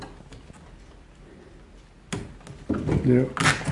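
Gloved hands fastening a nylon cable tie around insulated refrigerant pipe: a few faint clicks, then near the end a short sharp rasp as the tie is zipped tight.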